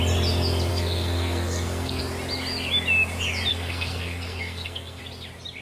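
Small birds chirping and twittering over a low steady drone; both fade out together to near silence near the end.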